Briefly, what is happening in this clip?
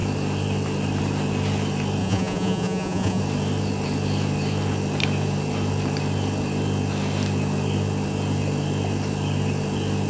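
A steady low hum, with a few faint clicks and rustles of fabric being handled.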